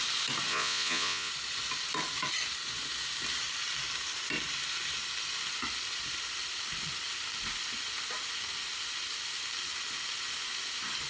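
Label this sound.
frying food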